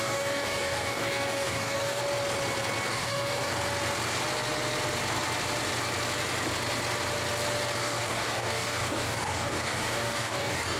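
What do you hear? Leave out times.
Tractor engine running steadily under the load of a feed mixer wagon unloading feed from its side discharge chute.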